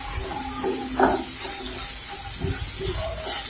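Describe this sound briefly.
Chopped onions sizzling in hot oil in a non-stick kadai while a wooden spatula stirs and scrapes them.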